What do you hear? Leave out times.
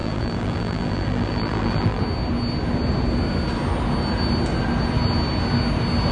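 A New York City 7 line subway train running past on elevated track: a steady rumble of wheels on rail with a thin, steady high whine.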